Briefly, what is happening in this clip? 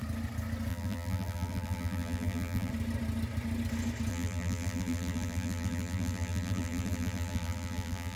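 1966 Alfa Romeo Duetto 1600 Spider's twin-cam four-cylinder engine idling steadily.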